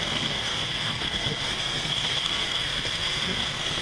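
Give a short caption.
Steady noise of storm wind and rough, breaking sea heard from aboard a boat under way, with wind buffeting the microphone.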